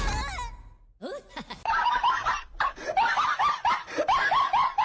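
A loud noisy burst at the start that fades over about a second, then a high-pitched, rapid snickering laugh: short rising-and-falling 'heh' sounds, about four a second, from about two seconds in.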